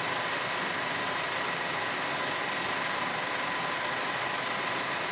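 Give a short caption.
Constant, unchanging hiss with a faint steady high whine running through it, typical of electrical noise in an audio track.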